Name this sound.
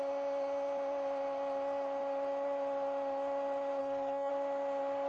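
commentator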